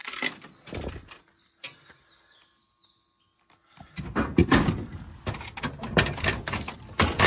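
Coins clinking into a drinks vending machine's coin slot in the first second. From about four seconds in, a run of loud clunks and knocks as the can drops into the delivery tray and is pulled out through its flap. Small birds chirp in the background.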